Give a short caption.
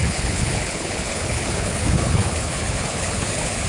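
Ornamental fountain jets splashing: a steady rushing wash of falling water.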